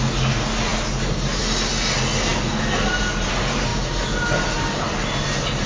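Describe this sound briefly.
Steady indoor background hum with a hiss, holding an even level throughout, with a few faint brief tones above it.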